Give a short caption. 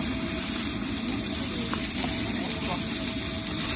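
Food sizzling steadily in a hot pan, with a few faint clicks and ticks.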